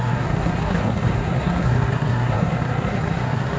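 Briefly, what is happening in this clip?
A vehicle's engine runs steadily while driving, its low hum shifting slightly in pitch with speed, over a hiss of road and wind noise.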